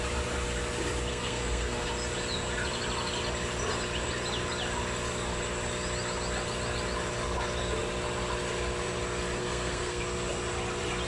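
Steady electrical hum over a low rumble and faint hiss, with a few faint, short high chirps in the middle.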